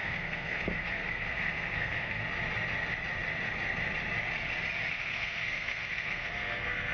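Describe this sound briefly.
Sound-equipped HO-scale model diesel locomotives running, their onboard decoders (Tsunami sound) playing diesel engine sound through small speakers.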